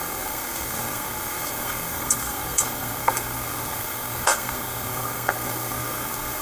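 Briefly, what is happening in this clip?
Scattered sharp clicks and taps over a steady hiss, with three louder clicks.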